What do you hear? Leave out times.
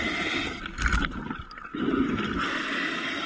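A diver breathing underwater through a regulator fed by a surface compressor.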